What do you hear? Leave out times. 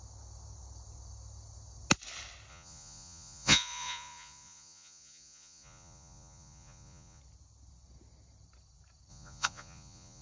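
Scattered sharp metallic clicks from the action of a Stevens Ideal tip-up .22 Short rifle being handled and opened, one of them with a brief ringing tone, over a steady drone of insects.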